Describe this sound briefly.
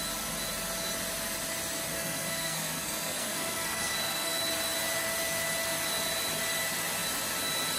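Homemade robot vacuum cleaner running, its brushless suction fan motor making a steady rush of air with a high whine whose pitch wavers slightly.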